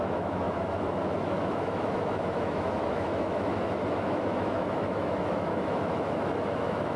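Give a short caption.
DF200 diesel-electric locomotive's engines running as it hauls a freight train slowly into the station to stop, a steady, even drone with no horn.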